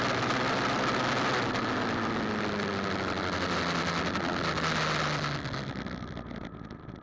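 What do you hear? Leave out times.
Dirt bike engine running as the bike is ridden, very loud.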